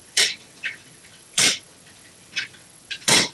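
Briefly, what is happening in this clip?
A toy wrench in an African grey parrot's beak knocking and tapping on a marble vanity counter: about a dozen sharp clicks and knocks at irregular intervals, some with a dull thud.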